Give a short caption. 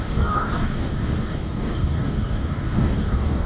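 Wind rumbling on the microphone of a camera on a moving bicycle, with street and vehicle noise underneath.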